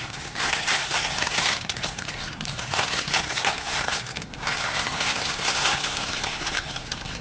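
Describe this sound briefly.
Clear plastic bag and strips of small plastic drill packets crinkling as they are handled and drawn out of the bag.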